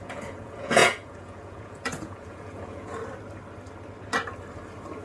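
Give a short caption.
Metal spoon stirring chicken and taro curry in a metal cooking pot, clinking against the pot a few times.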